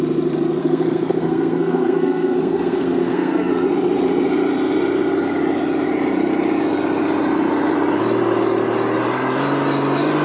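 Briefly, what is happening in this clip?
Engine-sound module of an RC Toyota Land Cruiser crawler playing a simulated engine through its small speaker. It idles steadily.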